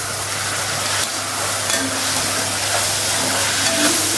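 Chopped tomatoes and onions sizzling in hot oil in a kadai, stirred with a perforated metal spatula that scrapes and clicks against the pan a few times.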